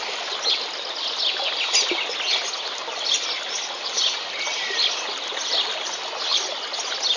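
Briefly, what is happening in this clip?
A chorus of songbirds chirping and trilling continuously in quick high notes, over a steady rushing background noise like flowing water.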